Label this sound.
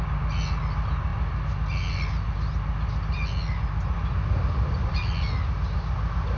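ship engine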